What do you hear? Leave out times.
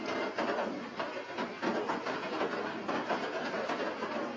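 Steady rain falling, a dense, even patter of many small drop impacts.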